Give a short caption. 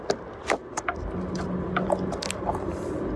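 Handling noise from a phone camera being moved and repositioned: scattered small clicks and taps.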